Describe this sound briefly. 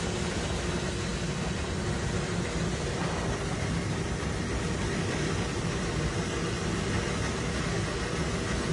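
Narrow-gauge NGG11 Garratt steam locomotive running along the line, heard from its footplate: a steady, loud rush of exhaust, running gear and wheels on rail.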